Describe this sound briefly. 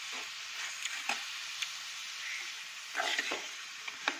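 Pork, onion and tomato sizzling as they fry in an aluminium pan, stirred with a metal spoon that scrapes and knocks against the pan again and again.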